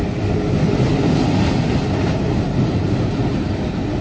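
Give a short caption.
Freight train of tank cars rolling past: a steady rumble of wheels on rail.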